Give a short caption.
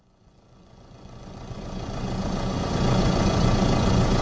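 Vehicle driving, with steady engine and road noise.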